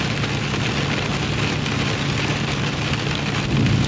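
Dense, steady patter of hail hitting a vehicle's roof and windshield while driving, over a low steady drone of the vehicle on the road.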